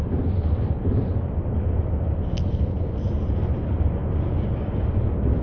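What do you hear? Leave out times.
Steady low rumble of a bus's engine and road noise heard from inside the passenger cabin while it drives along, with a couple of brief ticks.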